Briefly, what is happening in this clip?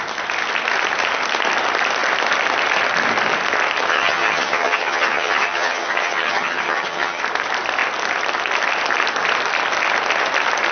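Audience applauding: a brief hush.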